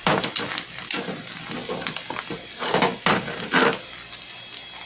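Egg frying on a flat griddle with a faint sizzle, broken by several sharp clicks and knocks, the loudest about a third of a second in, at about a second, and just after three seconds.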